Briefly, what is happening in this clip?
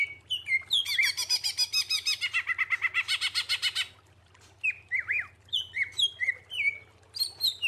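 Cucak ijo (male green leafbird) singing.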